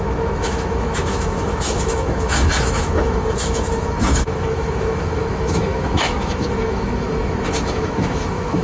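Scattered knocks and clanks as large stainless-steel lint filter cones from a laundry dryer are handled and set down, over a steady machinery hum. Near the end a canister vacuum cleaner switches on with a steady rushing sound.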